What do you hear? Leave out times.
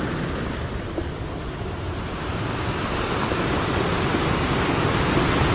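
Sea waves washing in.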